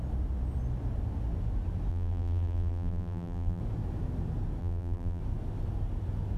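City street traffic: cars driving past close by, a steady low rumble of engines and tyres.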